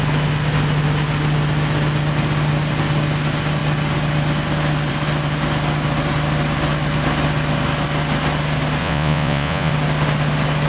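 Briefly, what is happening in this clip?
Steady drone of a B-25 Mitchell's radial piston engines in flight, heard from inside the glazed nose, with a strong low hum throughout.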